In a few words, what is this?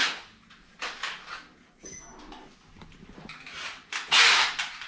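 drill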